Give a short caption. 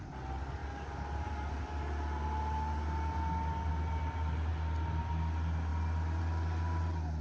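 Diesel farm engines running under load.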